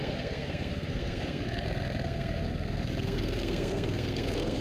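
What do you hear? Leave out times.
Mini bike's small engine running under way.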